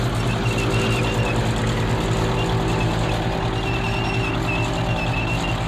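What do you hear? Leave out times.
A column of tanks with their engines running in a steady deep rumble.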